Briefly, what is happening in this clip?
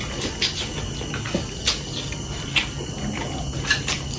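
Spicy instant noodles being slurped up and chewed with chopsticks, heard as faint, irregular short slurps and wet mouth clicks.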